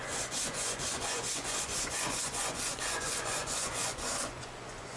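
A bone guitar nut rubbed back and forth on 220-grit sandpaper laid over a flat steel plate: about ten passes, some twenty quick scraping strokes at four to five a second, stopping about four and a half seconds in. This is light sanding of the nut's face to thin it for a snug fit in the slot.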